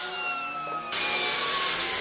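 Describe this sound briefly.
CNC router spindle whining as its bit carves wood, the whine falling steadily in pitch.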